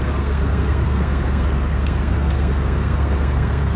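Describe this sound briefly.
A steady low hum throughout, with a few small clicks and taps of hand tools at the workbench.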